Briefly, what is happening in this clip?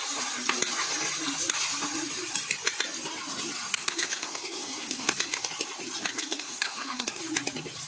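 Garlic and onion sizzling in hot oil in a stainless steel wok, with a spatula scraping and clicking against the pan as it stirs.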